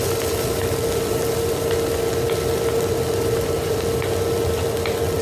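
Cauliflower fried rice sizzling in a nonstick frying pan while two wooden spatulas stir and toss it, with scattered light clicks of the spatulas against the pan, more of them in the second half. A steady hum runs underneath.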